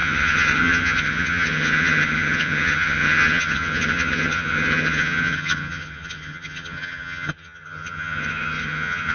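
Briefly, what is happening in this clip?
2006 Yamaha Apex snowmobile's four-stroke four-cylinder engine running under way, its revs rising and falling with the throttle.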